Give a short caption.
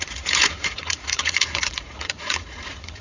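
Paper fast-food packaging crinkling as it is handled, a run of irregular crackly clicks.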